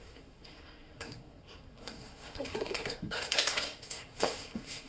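Banknotes and the paper pages of a ring-bound budget binder rustling and tapping softly as notes are tucked into an envelope and a page is turned, mostly in the second half.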